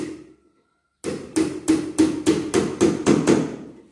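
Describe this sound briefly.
Hammer driving a nail into a wooden frame board: a few blows, a short pause.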